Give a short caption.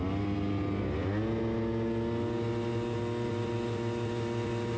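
Motocross bike engine, loud and close, revving with other bikes around it.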